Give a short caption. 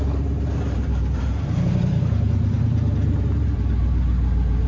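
Hemi V8-swapped Jeep Wrangler's engine running at crawling speed on a rocky trail.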